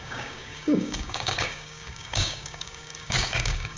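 Sharp plastic clicks and clacks from a Loopin' Chewie tabletop game: the players' flipper levers and the swinging arm's little Millennium Falcon knocking against the plastic. A quick cluster of clicks comes about one and a half seconds in, one about halfway through, and another cluster near the end, with a brief falling voice sound about a second in.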